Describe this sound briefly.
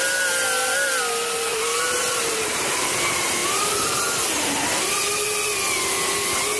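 FPV quadcopter's motors and propellers whining, one tone wavering up and down in pitch with the throttle, over a steady hiss.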